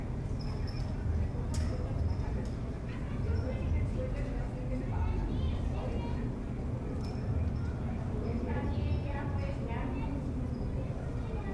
Alfaro, Obregon, León, Gto., Mexico - Pequeña plaza en la colonia Obregón.
Small plaza in neighborhood Obregon.
I made this recording on February 15, 2020, at 2:27 p.m.
I used a Tascam DR-05X with its built-in microphones and a Tascam WS-11 windshield.
Original Recording:
Type: Stereo
Pequeña plaza en la colonia Obregón.
Esta grabación la hice el 15 de febrero 2020 a las 14:27 horas.